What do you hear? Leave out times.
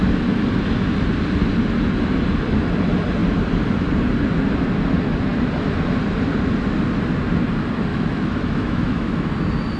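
A train passing.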